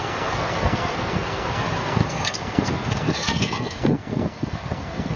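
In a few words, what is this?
traffic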